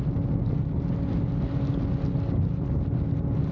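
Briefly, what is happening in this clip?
Suzuki GSX-R600's inline-four engine holding a steady note at highway cruising speed, over a heavy rush of wind and road noise.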